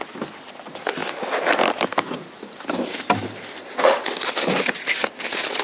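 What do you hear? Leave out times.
Scattered irregular clicks, knocks and rustles, like footsteps and microphone handling noise.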